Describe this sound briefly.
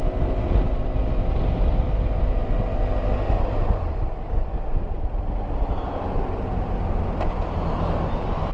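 Riding noise from a BMW F700GS motorcycle at a steady pace: heavy wind and road rumble, with the engine's drone running underneath.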